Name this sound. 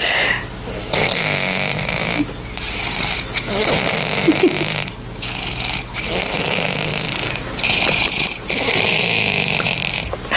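snoring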